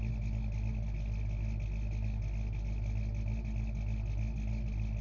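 Engine running steadily at an even idle, loud and low-pitched, fading out at the very end.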